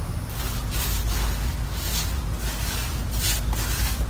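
Paintbrush strokes on the steps: faint, short scratchy swishes a few times a second, over a low background rumble.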